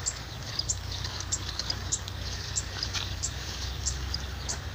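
A small bird chirping over and over, one short high chirp roughly every half second, with a steady low rumble underneath.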